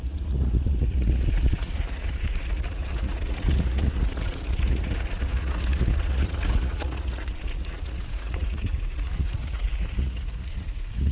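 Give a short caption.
Wind buffeting the microphone of a camera riding on a mountain bike going downhill over dirt and gravel, with short knocks and rattles from bumps in the trail.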